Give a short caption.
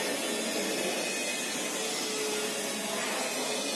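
Steady, loud machine noise.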